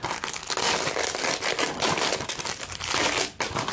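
Clear plastic shrink wrap being torn and peeled off a DVD case, crinkling and crackling irregularly, with a sharp snap about a second in.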